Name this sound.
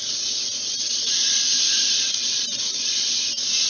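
sizzling meat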